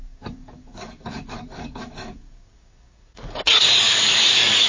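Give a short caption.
A run of short scraping strokes.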